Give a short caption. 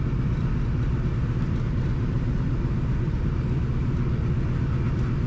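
Ford Tri-Motor's radial engines running steadily at low power as the plane taxis, heard from inside the cabin. The drone is deep and even.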